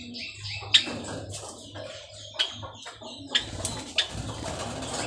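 White Java sparrows calling in a cage: quick runs of short high chirps with sharp clicks between them.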